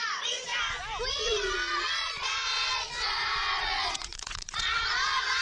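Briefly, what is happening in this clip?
A crowd of children shouting and chanting together, many voices overlapping.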